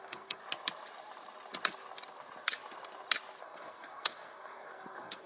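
Irregular sharp knocks and clicks, about ten over the few seconds with the loudest in the middle, from carpentry work on the lean-to's timber rafters overhead.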